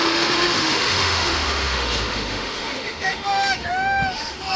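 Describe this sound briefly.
Lifted Fiat Palio on mud tyres driving slowly along a dirt trail: a low engine rumble under a steady rushing noise.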